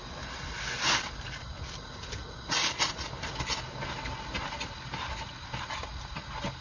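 Jelly powder shaken from a plastic packet into a steel saucepan of hot water, with a rustling hiss about a second in, then a metal spoon stirring the liquid, knocking and scraping against the pan in a louder clatter near three seconds and a run of small clinks after.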